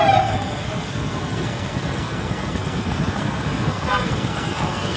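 Convoy of SUVs driving slowly past, a steady rumble of engines and tyres. Right at the start a loud horn-like tone glides downward, and a short higher toot sounds about four seconds in.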